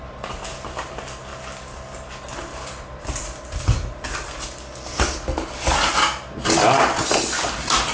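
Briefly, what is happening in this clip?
Foil-wrapped trading card packs being pulled out of a cardboard hobby box and set down in stacks: crinkling wrappers and knocks of cardboard.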